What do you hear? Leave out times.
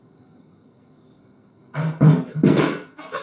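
Cocktail trickling faintly from a metal shaker through a fine-mesh strainer into a coupe glass.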